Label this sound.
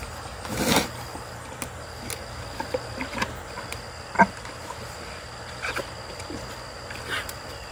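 cow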